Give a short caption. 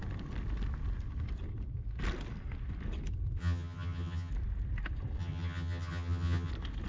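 Heavy wind buffeting on a moving action camera's microphone while riding down a rough forest trail, a steady low rumble, with scattered knocks and rattles from the bumpy ground.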